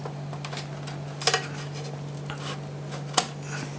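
Hand handling a circuit board inside a flight data recorder's metal card cage: a few sharp metallic clicks and taps, the loudest about three and a half seconds in, over a steady low hum.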